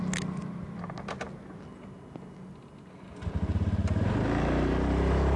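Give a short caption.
A few light clicks.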